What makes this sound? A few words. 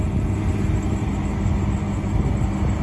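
truck engine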